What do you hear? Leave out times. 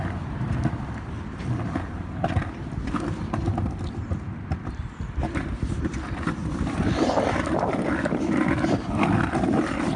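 Skateboard wheels rolling over pavement: a steady rumble with irregular clacks over the joints and grit.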